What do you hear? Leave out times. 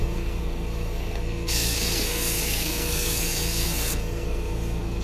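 Gravity-feed paint spray gun spraying in hissing bursts.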